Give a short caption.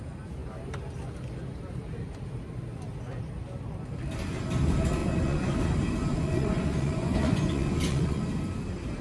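Airliner cabin noise: a steady low rumble with faint passenger voices.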